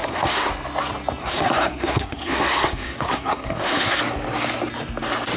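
Cardboard toy boxes being handled: rustling and scraping of card against hands and tabletop, with a few light knocks.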